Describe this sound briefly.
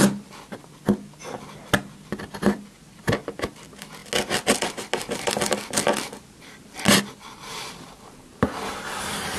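A metal knife blade scraping and rubbing along a cardboard box.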